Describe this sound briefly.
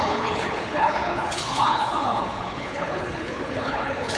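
Indistinct voices talking in a large, echoing indoor hall.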